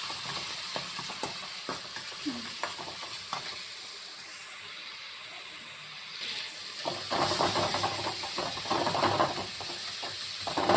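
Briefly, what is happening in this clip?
Tomato masala frying in a metal kadai with a steady sizzle, while a steel ladle stirs and scrapes against the pan.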